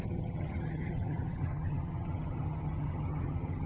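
Scania truck's diesel engine idling steadily, heard close to its exhaust outlet.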